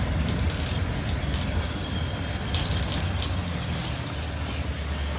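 A car driving slowly, with a steady low engine and road rumble. A few short clicks and rattles come through, the strongest about two and a half seconds in.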